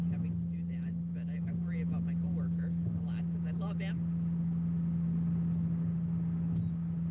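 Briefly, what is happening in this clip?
Steady low hum of a moving car heard from inside the cabin, with talking over it at times.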